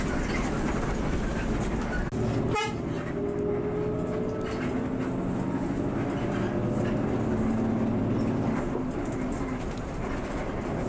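Coach's diesel engine and road noise heard from inside the cabin while driving, with the engine note climbing as the bus accelerates between about two and a half and eight seconds in.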